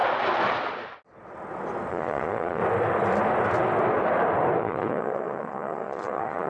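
Aircraft engine noise, a steady rushing roar with no clear pitch, cut off abruptly about half a second in and then fading back up to the same level.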